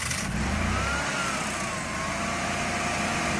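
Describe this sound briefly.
Generac 17 kW standby generator's OHVI V-twin engine starting up in manual mode.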